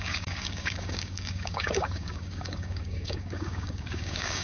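Water trickling and dripping from a wet ring-net trap full of live fish as it is handled, with scattered small taps and splashes.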